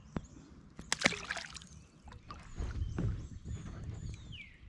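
A bass is dropped back into the water from a kayak, giving a sharp splash about a second in, with softer water sloshing and knocks against the kayak around it. Near the end a bird gives a descending call.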